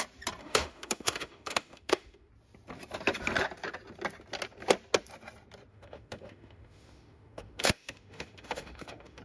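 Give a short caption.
A plastic toy ambulance being handled in a cardboard box.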